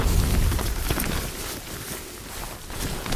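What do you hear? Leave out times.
Nylon tent flysheet rustling and flapping as its door is pulled open and folded back.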